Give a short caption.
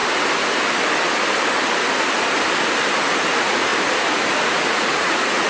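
Waterfall rushing.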